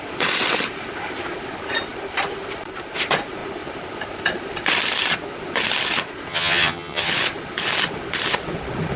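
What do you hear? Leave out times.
Stick welding: the arc striking and crackling in a string of short bursts as tack welds go onto steel square tubing.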